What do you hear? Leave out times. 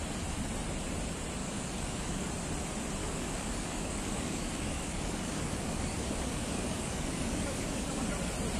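Palovit waterfall, a 15 m high-volume fall, rushing steadily as a dense, even roar of falling water, growing slowly louder as it is approached.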